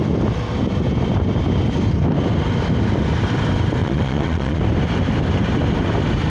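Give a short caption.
Wind buffeting the microphone of a moving motorcycle, a steady rushing noise with road noise underneath.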